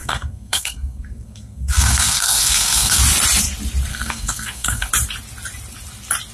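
Onion paste dropped into hot oil and spices in a kadhai, sizzling loudly for nearly two seconds from about two seconds in, then settling to a softer sizzle. Sharp taps of utensils against the jar and pan come before and after.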